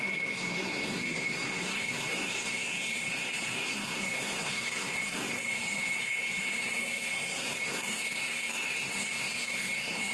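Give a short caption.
Rolls-Royce Viper turbojets of Aermacchi MB-339 PAN jet trainers taxiing at low power, one aircraft after another. The sound is a steady, loud, high-pitched turbine whine over a rushing exhaust.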